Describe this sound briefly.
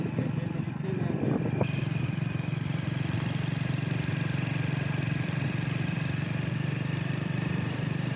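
Motorcycle engine running steadily while riding.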